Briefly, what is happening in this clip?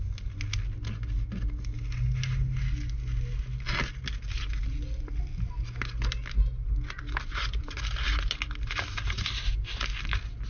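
Irregular crinkling and crackling of vinyl decal backing paper and transfer tape being handled and peeled off, with hands rubbing the sheet down onto a wooden sign, over a steady low hum.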